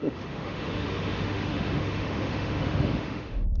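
Harley-Davidson V-twin motorcycle engine running under way, mixed with wind noise on the microphone, its pitch rising near the end before it cuts off.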